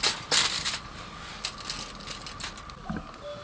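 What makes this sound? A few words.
pigeon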